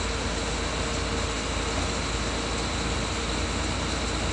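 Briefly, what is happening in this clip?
Inside a moving bus: steady engine and road noise while it runs along the highway.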